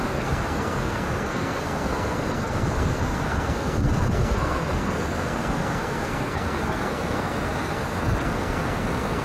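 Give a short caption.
Wachirathan Waterfall's steady rush of heavy falling water, broken a few times by brief low bumps.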